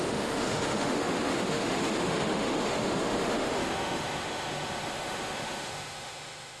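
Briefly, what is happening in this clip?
Ocean surf washing onto a sandy beach.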